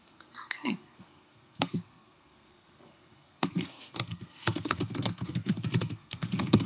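Typing on a computer keyboard: a few separate clicks in the first half, then a quick run of keystrokes from about halfway as a name is typed in.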